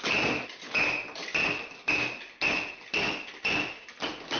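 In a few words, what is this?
toy hammer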